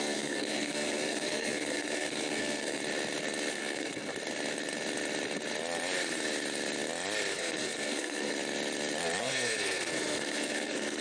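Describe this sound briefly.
Petrol chainsaw running at high revs, its engine pitch dipping and recovering several times as it cuts wood.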